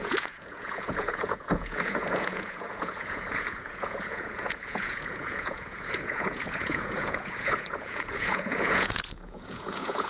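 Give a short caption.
Choppy sea water rushing and splashing against a sea kayak's bow and deck as it heads into the waves.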